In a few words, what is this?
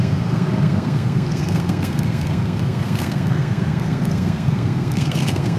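plastic bag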